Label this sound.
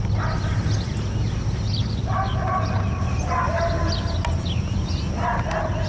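rooster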